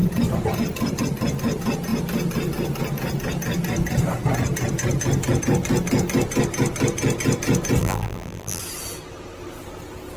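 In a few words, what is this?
punch press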